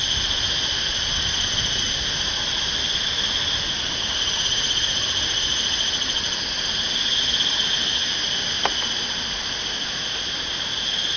紹雅產業道路, Xinxing, Daren Township - Dangerous mountain road
Dangerous mountain road, Bird call, The sound of cicadas
Zoom H2n MS+XY
Taitung County, Taiwan, 13 April 2018